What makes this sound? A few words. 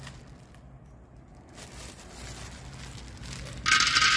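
roasting peanuts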